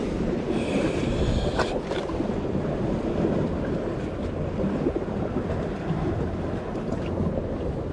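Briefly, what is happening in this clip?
Wind buffeting the microphone over the steady wash of sea surf against rocks.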